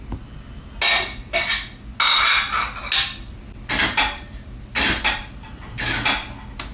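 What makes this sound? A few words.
clinking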